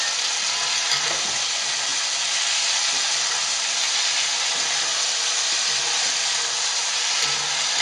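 Beef, onions and sauce sizzling steadily in a hot wok as the sauce hits the oil and is stirred in, with a few light spatula scrapes.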